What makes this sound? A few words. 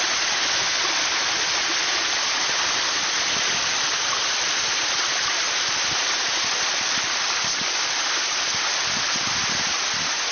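waterfall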